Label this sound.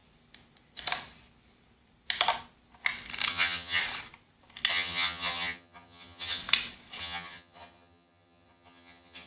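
slime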